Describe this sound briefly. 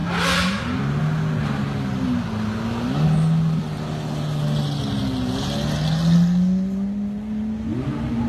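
Lamborghini Aventador V12 supercar engines running slowly past, with pitch rising and falling as the throttle is blipped.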